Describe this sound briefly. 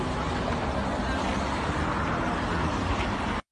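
A motor vehicle engine running steadily under a constant road-noise hiss.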